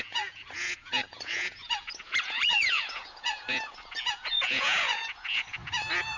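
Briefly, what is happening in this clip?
A mixed flock of waterfowl calling over one another, many short repeated calls overlapping without pause.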